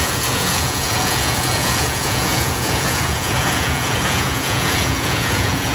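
Oyang A460 square-bottom paper bag machine running and turning out bags: a steady, fast mechanical clatter over a low hum.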